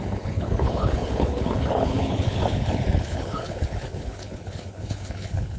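Wind buffeting the microphone, a steady low rumble, with faint indistinct voices in the distance.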